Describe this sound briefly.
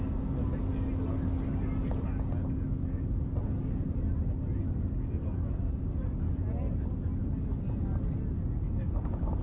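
Cabin noise of an Airbus A320neo with CFM LEAP-1A engines landing.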